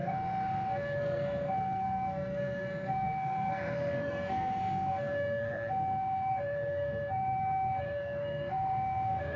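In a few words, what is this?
level crossing alarm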